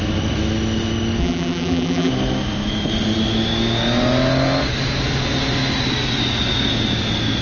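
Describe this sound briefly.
Triumph Daytona 675 motorcycle's three-cylinder engine running hard, its pitch climbing under acceleration and falling back at gear changes several times.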